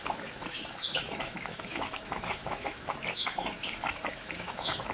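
Thick milk-and-vermicelli kheer boiling in a metal pot, bubbling with many small pops and plops; the sound cuts off suddenly at the end.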